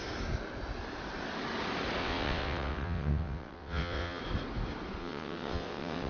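Wind buffeting the microphone in irregular low thumps over a steady rushing noise of surf and road traffic, which swells about one and a half to two and a half seconds in.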